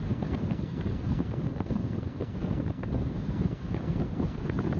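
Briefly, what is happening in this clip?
Steady wind buffeting on the microphone over the low rumble of a car travelling at road speed, with no engine tone standing out.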